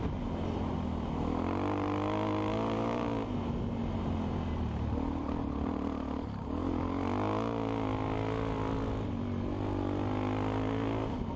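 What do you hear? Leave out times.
Suzuki DR-Z400SM's single-cylinder four-stroke engine running under way on a dirt road, its pitch rising and falling over and over as the throttle is opened and closed.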